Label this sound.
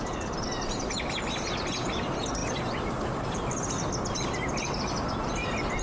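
birds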